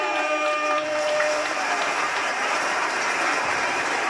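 Crowd noise from a seated audience: a steady, dense clatter like scattered applause, with a held pitched note fading out about one and a half seconds in.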